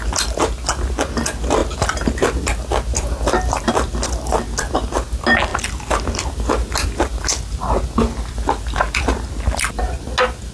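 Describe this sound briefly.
Close-miked chewing and wet mouth clicks of someone eating rice cake and dumpling soup.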